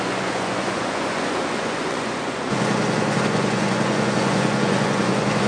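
Fishing boat's engine running steadily under way, a low even hum over the rush of water along the hull. The engine hum gets louder about two and a half seconds in.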